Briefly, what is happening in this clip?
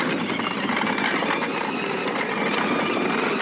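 Battery-powered ride-on toy bulldozer driving along: its plastic tracks and geared drive rattle and clatter continuously, with a steady high electric-motor whine.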